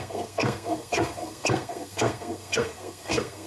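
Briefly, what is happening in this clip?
Chef's knife chopping a block of paneer into cubes on a wooden cutting board.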